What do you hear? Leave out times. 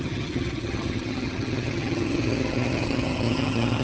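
A motor vehicle's engine running steadily and growing gradually louder as it draws near.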